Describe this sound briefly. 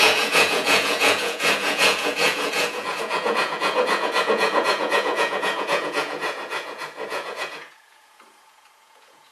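Backsaw (tenon saw) cutting an oak tenon by hand.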